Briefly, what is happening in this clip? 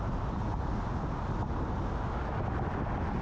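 Steady road noise of a car driving at highway speed: tyres on concrete pavement and the engine.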